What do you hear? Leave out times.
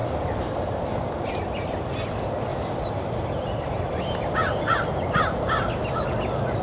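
Open-air ambience with faint, indistinct voices and a few sharp clicks.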